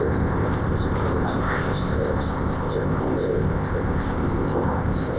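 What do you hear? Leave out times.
Birds calling: several short, low, falling coo-like calls and scattered high chirps over a soft background hiss.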